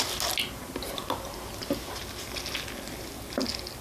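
A foil burger wrapper crinkles briefly as the burger is lifted out of it. Then come quiet close-up chewing and biting into a Wendy's Baconator, heard as a few faint separate clicks and smacks.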